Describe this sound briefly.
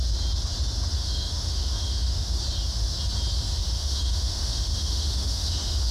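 A steady high-pitched insect chorus over a low rumble, outdoors on grass.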